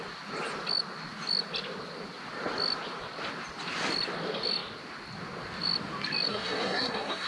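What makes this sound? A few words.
cricket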